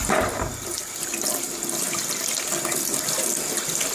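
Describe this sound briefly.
Kitchen tap running into a stainless steel sink while corroded brass cartridge cases are rinsed by hand under the stream.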